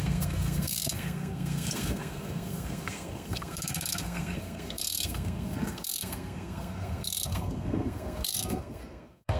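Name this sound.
ratchet wrench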